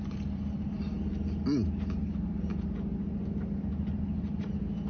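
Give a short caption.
A man chewing a mouthful of food, with faint scattered clicks, over a steady low hum.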